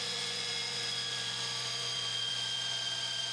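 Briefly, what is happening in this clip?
BMW R80 airhead's flat-twin engine running at a steady speed on a chassis dynamometer, its rear wheel driving the roller, with a steady high whine over the engine note.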